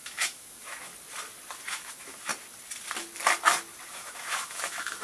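Thin foam packing sheet rustling and crinkling as it is peeled off by hand, in short scattered bursts, loudest about three and a half seconds in.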